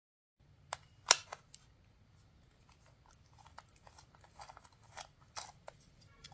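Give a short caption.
Scattered sharp clicks and light knocks of a plastic emergency hammer being taken apart with a screwdriver, its plastic housing and steel hammer head clicking against each other in the hands.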